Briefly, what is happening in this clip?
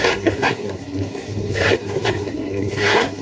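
Knife cutting through a bunch of fresh green stems on a wooden cutting board: about six short, crisp cuts at uneven intervals, over a steady low hum.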